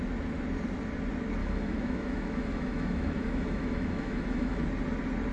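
Steady low room hum and hiss, with one sharp click near the end as one side of a laptop RAM module snaps into its memory slot.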